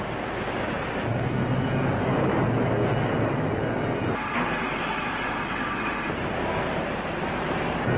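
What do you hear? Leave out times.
Steel mill machinery noise.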